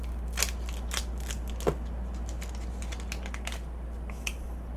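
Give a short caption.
G7 instant coffee sachets being torn open and handled: scattered short crinkles and ticks of the packet wrappers, over a steady low hum.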